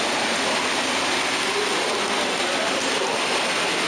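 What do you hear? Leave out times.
Steady rushing noise of an HO-scale model train rolling along the track, picked up by a camera riding on the train.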